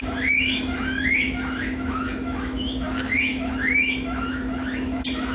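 Guinea pigs wheeking: a faint run of repeated high squeals, each rising in pitch, thinning out toward the end. It is their food-begging call, set off by the fridge opening and bags of kale rustling.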